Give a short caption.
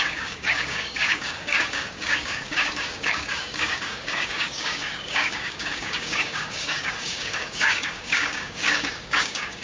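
Milk squirting from a cow's teats into a plastic bucket during hand milking.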